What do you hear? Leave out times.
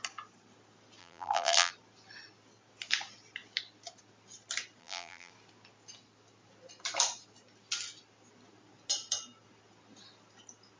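Metal spoon clinking and scraping against a stainless-steel mug and a plastic yogurt cup as curd is scooped out and stirred in. The clinks come irregularly.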